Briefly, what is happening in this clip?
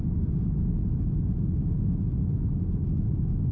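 Airliner cabin noise while climbing after take-off: engines and rushing air heard from inside, a steady, loud low rumble.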